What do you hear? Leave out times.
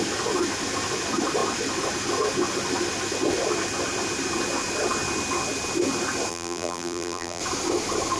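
Water bubbling and trickling steadily, as from an aquarium's aeration or filter return, with a faint steady high whine underneath.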